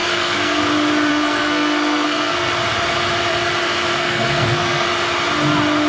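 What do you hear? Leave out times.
CNC router spindle running as its bit carves a relief pattern into a wooden board: a steady high motor whine over cutting noise.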